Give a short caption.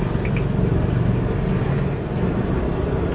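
Battered tempeh deep-frying in a wide steel wok of hot oil: a steady sizzle over a continuous low rumble, with a few light clicks of metal tongs against the pan.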